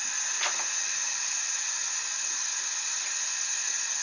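Aerosol can in a BurglarBomb AB-2000 anti-burglary device discharging, set off by the door's trip line: a loud, steady hiss of spray from an inert demonstration can. There is a faint click about half a second in.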